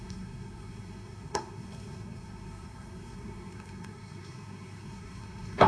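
Steady faint hum and hiss under a pot of layered rice as saffron milk is drizzled over it, with a light click about one and a half seconds in. Near the end a small glass bowl is set down on the wooden counter with a sharp knock.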